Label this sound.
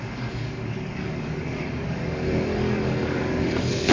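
hum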